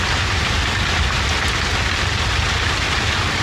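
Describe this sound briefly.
Steady rain falling: an even hiss with scattered faint drop ticks and a low rumble underneath.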